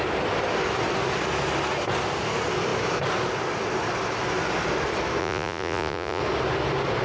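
Steady traffic noise of idling and passing vehicles with a low, even hum, broken by two short knocks about one and a half and two and a half seconds in.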